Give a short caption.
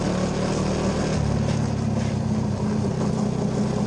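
Three-wheeler engine running while riding, heard close to a rolling tire, its pitch shifting now and then with the throttle. Tire noise over wet pavement, gravel and grass runs under it.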